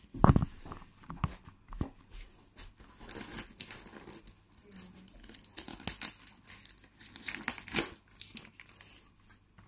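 Paper and plastic packaging crinkling and tearing in irregular bursts as a parcel is unwrapped, with a thump about half a second in.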